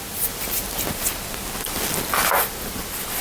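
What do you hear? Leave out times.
Handling noise as the pizza on its cardboard box is picked up and moved: scattered light taps and rustles.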